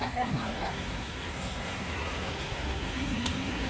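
Steady background noise of road traffic on wet roads, with faint voices.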